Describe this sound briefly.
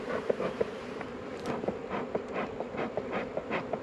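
Honeybees buzzing around a freshly opened and smoked hive, a steady dense hum of many bees.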